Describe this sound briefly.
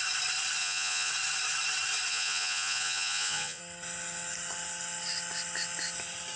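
MHW-3Bomber Sniper electric conical burr grinder milling a 17 g dose of coffee beans at an espresso setting: a steady motor whine under a loud grinding of beans.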